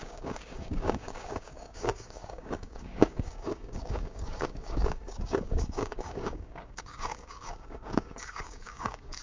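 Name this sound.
ice chewing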